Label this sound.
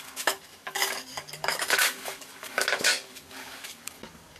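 cordless drill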